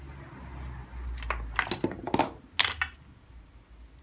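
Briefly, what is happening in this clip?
Small metal and plastic parts clicking and clinking as wires with metal spade connectors and plastic electric-shower components are handled and set down on a bench, in a scatter of separate sharp clicks.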